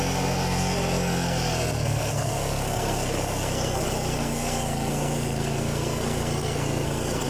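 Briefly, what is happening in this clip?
Honda ATV engine running as it rides a dirt trail.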